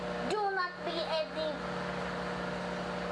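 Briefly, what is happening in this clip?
A steady mechanical hum runs throughout.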